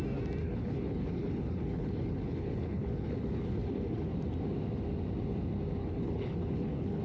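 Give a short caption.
Steady cabin noise of a jet airliner in cruise, heard from a window seat over the wing: an even, low rumble of the engines and airflow with a faint steady hum.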